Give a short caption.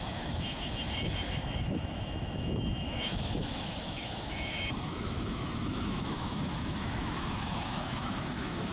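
Large waterfall, a heavy flow of river water pouring over rock ledges into a churning pool, making a steady rushing noise.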